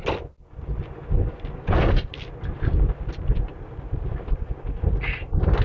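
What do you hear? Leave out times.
Inside a semi-truck cab while driving: a steady low engine and road rumble, with knocks and rattles from the cab.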